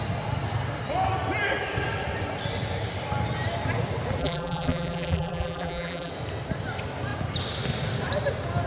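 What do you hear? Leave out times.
A basketball bouncing on a hardwood gym floor as it is dribbled during play, echoing in a large hall, with voices of players and onlookers throughout.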